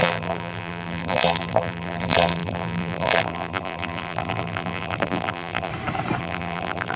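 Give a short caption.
Miniature knife chopping squash on a small wooden cutting board.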